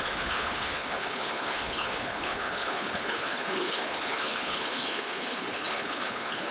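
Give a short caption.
Water in an aquarium trickling and splashing steadily.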